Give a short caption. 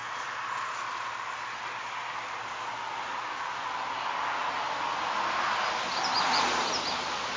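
Outdoor ambience with a vehicle passing.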